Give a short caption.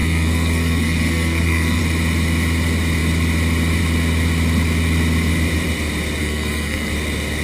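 Cessna 152's four-cylinder Lycoming engine and propeller droning steadily in cruise, heard from inside the cabin.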